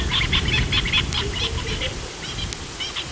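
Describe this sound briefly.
Wild animal calls.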